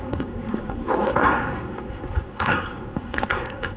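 Scattered light knocks and clicks of a clear acrylic quilting ruler and a rotary cutter being handled and set down on fabric over a cutting mat, as the fabric is lined up for trimming; the loudest knock comes about one and a half seconds in.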